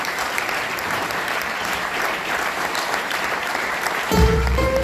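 Audience applauding steadily. About four seconds in, the band starts playing over the clapping, with sustained notes and a heavy bass.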